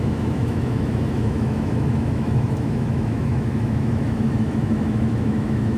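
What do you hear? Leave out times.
Car driving at motorway speed, heard from inside the cabin: a steady low drone of tyre and engine noise.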